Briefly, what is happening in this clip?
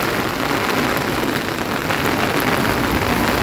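Steady rain falling on wet stone paving: an even hiss with scattered drop ticks.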